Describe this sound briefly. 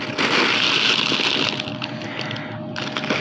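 Clear plastic packaging crinkling and crackling as it is handled, in several bursts with a few sharp snaps between them.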